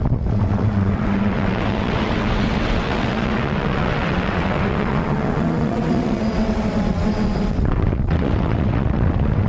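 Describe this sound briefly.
DJI Phantom quadcopter's electric motors and propellers buzzing loudly, mixed with wind rush.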